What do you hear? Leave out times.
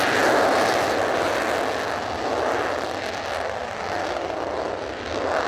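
A Mitsubishi F-2 fighter's single F110 turbofan at high power with the afterburner lit for takeoff: loud, continuous jet noise full of crackle.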